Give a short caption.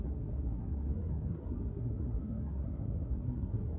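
Steady low cabin rumble of a McDonnell Douglas MD-88 airliner in flight on approach to land: airflow noise and its rear-mounted Pratt & Whitney JT8D turbofans, with a faint steady whine above the rumble.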